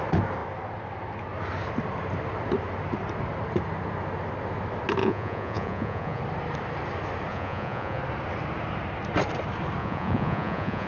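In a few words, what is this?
car door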